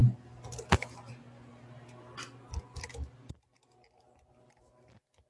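Headset boom microphone being handled as the headset is put on: rubbing with a sharp click about a second in and a few more clicks between two and a half and three and a half seconds, then faint room tone.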